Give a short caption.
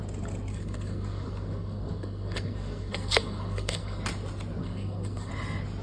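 Scissors snipping through printed card stock: a handful of faint, short snips and paper rustles.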